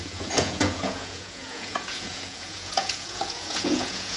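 Fried chicken pieces being spooned into a hot kadhai of onion-tomato masala, sizzling, with a few short scrapes and knocks of the spoon against the pan.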